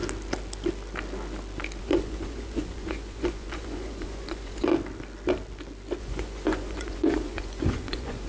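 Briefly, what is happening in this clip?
Close-miked chewing and crunching of soaked Kyrgyz edible clay: irregular crisp crunches and wet mouth clicks, with sips from a cup in between.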